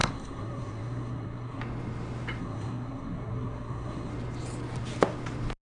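A few light clicks and knocks from a leather bill folder being handled on a desk, over a steady low hum of room tone, the loudest knock near the end. The sound then cuts off abruptly to silence.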